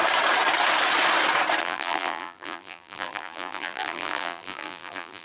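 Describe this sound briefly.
Metal cans thrown down and clattering against one another, in a series of separate throws with a pause between each.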